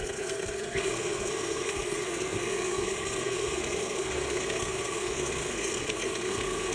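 KitchenAid stand mixer running steadily with its wire whisk, beating butter, brown sugar and cinnamon in a steel bowl: a continuous motor hum and whir.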